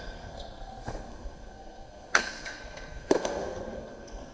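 Hard jai alai ball (pelota) cracking against the fronton court during a rally: four sharp impacts about a second apart, each ringing on in the large echoing hall, the loudest about two and three seconds in.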